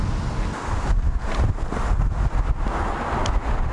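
Toyota Town Ace van driving slowly past, its engine and tyres heard under heavy wind buffeting on the microphone, which makes a strong, uneven low rumble.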